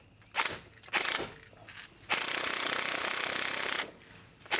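Impact wrench hammering on a lug nut to pull a new wheel stud through the front hub with a stud installation tool: two short blips, then a steady run of nearly two seconds, then another short blip near the end.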